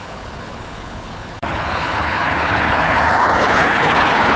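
Road traffic noise. After a sudden jump in level about one and a half seconds in, the sound of a motor vehicle swells steadily louder as it draws near.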